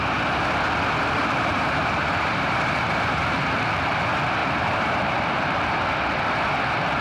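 Four turbofan engines of a C-17 Globemaster III running loud and steady in reverse thrust as the transport slows on the runway, with a faint high whine over the jet noise.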